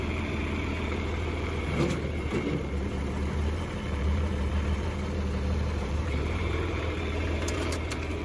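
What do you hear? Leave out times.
John Deere tractor engine running steadily.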